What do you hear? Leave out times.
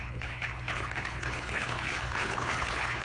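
Audience applauding.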